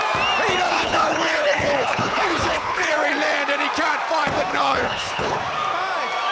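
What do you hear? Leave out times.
Kickboxing fight crowd shouting and cheering over a knockdown, many voices overlapping.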